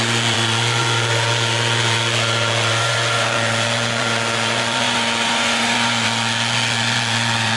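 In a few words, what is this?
leaf blower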